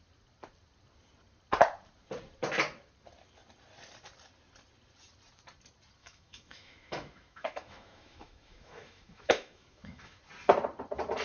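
Dried bay leaves crackling as they are snapped from a sprig and dropped into a stockpot, heard as a few short, sharp crackles, with a denser cluster of rustling and clicking near the end.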